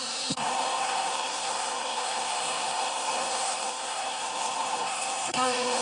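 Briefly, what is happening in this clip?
Band saw running and cutting through a thick softwood block, a steady motor hum with the blade sawing through the wood. The tone shifts abruptly several times.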